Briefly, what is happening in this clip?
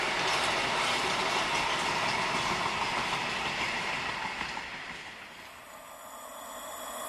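Freight wagons rolling past on the track, a steady noise of wheels on rail.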